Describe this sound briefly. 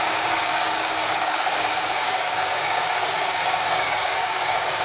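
Sawmill band saw running and cutting lengthwise through a log into planks: a loud, steady noise of the blade and wood with no break.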